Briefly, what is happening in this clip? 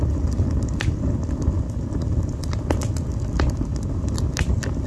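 Log campfire burning and crackling, with scattered sharp pops.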